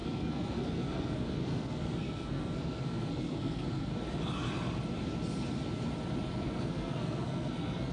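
Steady cabin noise inside a Boeing 737NG on approach: a deep rumble of the CFM56 engines and airflow, with a faint steady high whine above it.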